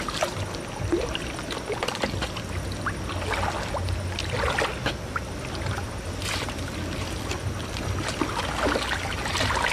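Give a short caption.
Shallow river water splashing and trickling as woven bamboo baskets are dipped in and lifted out, the water pouring and draining back through the weave.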